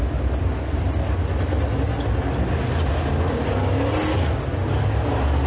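Dirt super late model race car's V8 engine running on the track, a low rumble that grows louder as the car comes closer. About halfway through, the revs climb.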